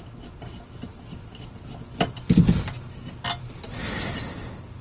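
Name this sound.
screwdriver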